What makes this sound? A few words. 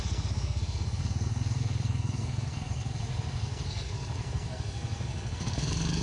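motorcycle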